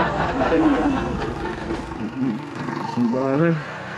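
A man's voice humming and laughing, with a motorcycle's engine and road noise underneath that drops away about two seconds in.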